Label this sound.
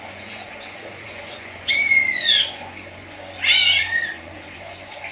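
leafbird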